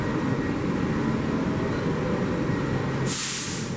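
R62A subway train standing at the platform with its doors open, its equipment running with a steady rumble. About three seconds in comes a short sharp hiss of released air, typical of the train's air brakes.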